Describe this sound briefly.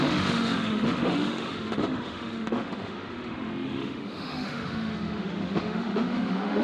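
GT3 race cars going by one after another, their engines revving up and dropping back through gear changes, with several short sharp cracks along the way.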